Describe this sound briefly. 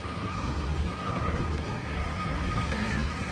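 Reversing beeps from a Huina 1583 RC wheel loader's sound module as it backs up, a single high tone sounding over and over over a steady low engine-sound hum.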